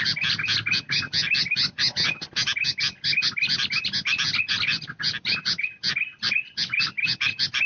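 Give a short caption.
A bird-trapping lure recording of agitated, noisy sooty-headed bulbul chatter mixed with ruby-throated bulbul calls.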